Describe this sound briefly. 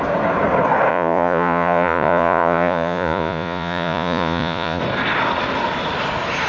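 Jet engines of aircraft on approach to land. First an F/A-18 Hornet fighter's twin jet engines run loud, with a high whine that falls in pitch as it passes.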